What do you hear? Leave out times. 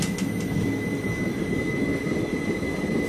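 Moving passenger train heard from an open coach door: a steady rumble of wheels on the track.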